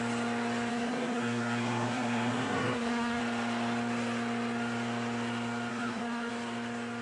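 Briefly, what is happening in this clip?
Gas leaf blower running at steady high throttle while blowing grass clippings off the curb and street.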